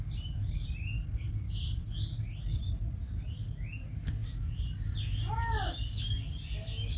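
Small birds chirping over and over in short falling notes, over a steady low hum. A sharp click comes about four seconds in, and a short arching call a second later.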